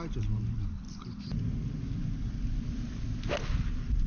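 A golf club striking the ball off the tee: one sharp, crisp crack about three and a half seconds in.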